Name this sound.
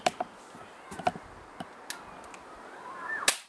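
air pistol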